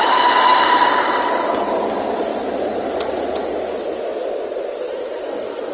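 Sports hall ambience with a steady tone that sets in just after the start and fades away over about three seconds, and two light clicks near the middle.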